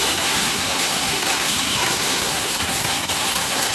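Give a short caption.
Supercharged V8 of a Dodge Challenger Hellcat held at high revs in a burnout, with the spinning rear tyre screeching; the tyre is burned through and throwing sparks off the pad.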